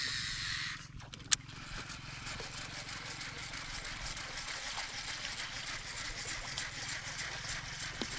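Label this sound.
dog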